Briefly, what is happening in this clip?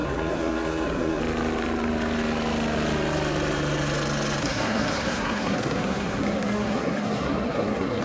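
Air ambulance helicopter taking off.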